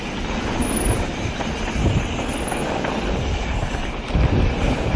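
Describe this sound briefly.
Mountain bike riding fast down a dirt trail: tyres rolling and the bike rattling over bumps and berms, with wind rushing over the camera's microphone.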